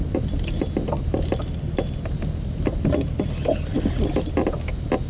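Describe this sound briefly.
Irregular light clicks and knocks from a fishing rod and reel being handled aboard a canoe, over a low steady hum.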